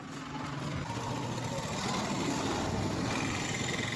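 Small vehicle engine running steadily, louder in the second half, with a thin high whine near the end.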